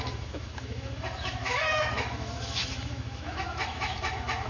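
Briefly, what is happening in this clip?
Newborn puppies whimpering and squeaking.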